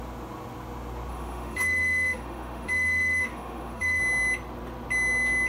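GE JVM3160 over-the-range microwave oven running with a steady low hum, then sounding its end-of-cycle signal: four high beeps, each about half a second long and about a second apart, as the timer reaches zero and the heating is done.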